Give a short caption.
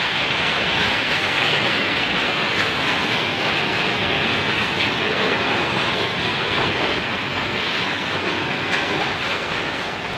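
Freight train of tank wagons rolling past.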